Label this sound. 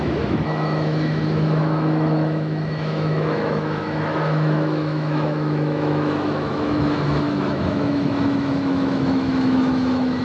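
propeller airplane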